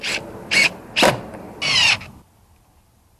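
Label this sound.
window panel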